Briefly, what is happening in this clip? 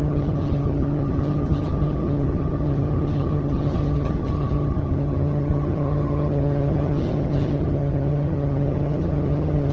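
Volvo B7TL double-decker bus under way, heard from the lower deck. Its diesel engine and the road give a steady drone, with a constant whine over it. The title points to the bus's engine cooling fan as the feature of this recording.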